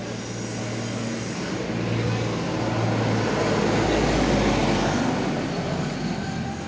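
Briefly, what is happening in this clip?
A motor vehicle passing by.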